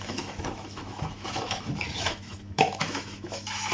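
Cardboard box being opened by hand and a plastic automatic air-freshener dispenser slid out of it: soft rustling and scraping, with a sharper click a little under three seconds in.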